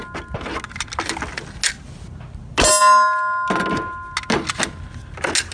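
A Glock 21 .45 ACP pistol fires one loud shot about two and a half seconds in, followed by the ringing of a struck steel target for about a second. Several fainter sharp cracks come before and after it.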